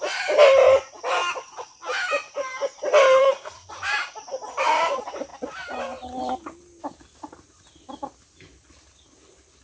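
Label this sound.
chicken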